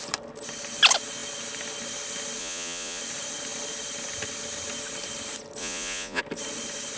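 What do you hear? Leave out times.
Cordless heat gun running with a steady fan-motor whir, softening the silicone in a solar panel junction box.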